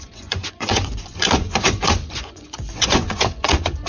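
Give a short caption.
Ford Mustang II instrument cluster's plastic housing clicking and knocking as it is pushed and worked by hand into the dash, in irregular clusters of sharp clacks.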